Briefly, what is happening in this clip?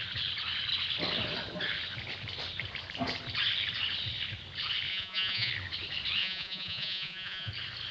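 Birds chirping and twittering steadily, with scattered short rustles and soft knocks of a small animal moving on a towel.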